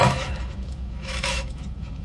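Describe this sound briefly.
Metal jewelry clinking: a brass-tone chain necklace with a metal feather pendant handled and set down on a plastic tray.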